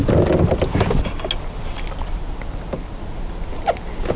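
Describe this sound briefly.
Handling noise from a spinning rod and reel and a lure: scattered clicks, knocks and brief rustles, over a low steady rumble.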